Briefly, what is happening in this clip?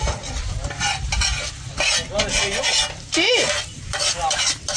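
Stirring and scraping inside a metal cooking pot of broth, with clinks of its metal lid being handled.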